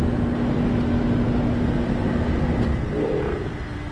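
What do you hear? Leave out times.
Trane XB13 heat pump outdoor unit running in its defrost cycle, the compressor humming steadily while the fan is stopped.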